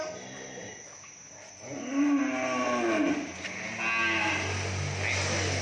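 Cattle mooing: two long, low calls, the first about two seconds in and the second about four seconds in.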